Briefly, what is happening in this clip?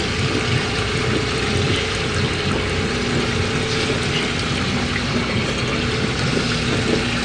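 Boat engine running steadily under water rushing along the hull.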